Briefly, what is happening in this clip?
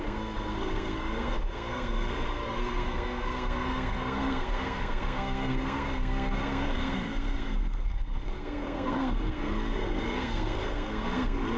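Dirt bike engine running under way.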